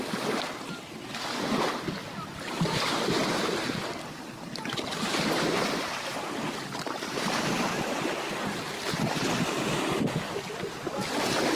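Small waves washing onto a sandy beach, the wash rising and falling every second or two.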